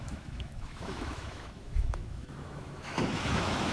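Beach wind buffeting the phone's microphone over the wash of surf, with a short thump about halfway through and a louder rush of hiss in the last second.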